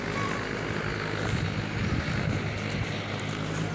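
Steady drone of oil mill machinery running, with a low multi-toned hum under an even mechanical noise.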